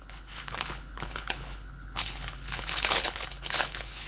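Plastic food packets crinkling in the hands: a packet of desiccated coconut is emptied into a bowl, then a plastic bag of brown sugar is picked up. The rustling comes in uneven bursts and is loudest in the second half.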